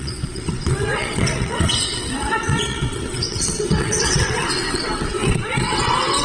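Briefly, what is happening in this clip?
A basketball being dribbled on a wooden sports-hall court, a run of sharp bounces, with shoes squeaking and players calling out, echoing in the hall.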